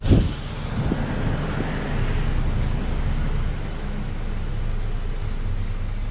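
Honda Civic's engine idling steadily in the background, a low even hum. Just after the start the sound cuts out for a moment and comes back with a short knock.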